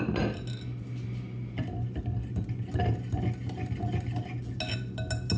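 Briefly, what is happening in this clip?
Metal whisk clinking and scraping against a glass mixing bowl as batter is whisked. There are scattered sharp clinks that ring briefly.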